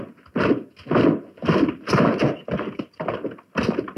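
Horse hooves clopping on a hard surface in a steady walking rhythm, a little under two strikes a second, as a horse-drawn carriage moves off.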